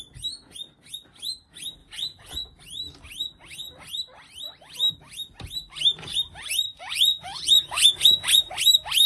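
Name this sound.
guinea pig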